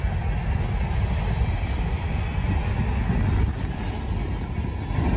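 Freight cars of a slow CSX Herzog ballast train rolling past: a steady low rumble of steel wheels on the rails as the train slows, a little louder near the end.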